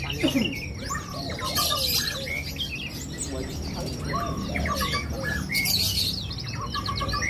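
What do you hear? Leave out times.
Caged blackthroat (black-throated canary) singing non-stop, a fast run of high chirps, trills and sliding notes, with other caged birds calling around it.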